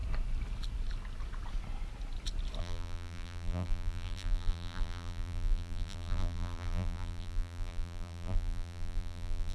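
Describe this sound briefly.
Kayak paddle strokes: water splashing and dripping off the paddle blades in irregular small splashes, over a steady low rumble.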